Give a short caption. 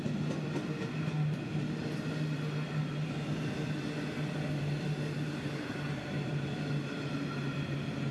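Freight train of covered wagons rolling past at speed: steady wheel-on-rail rumble with a droning tone.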